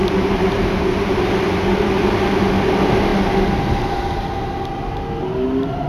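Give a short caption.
Seibu Ikebukuro Line electric train running, a heavy rumble and hiss with the steady whine of its traction motors.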